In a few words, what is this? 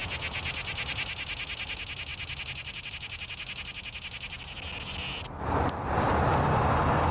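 cicada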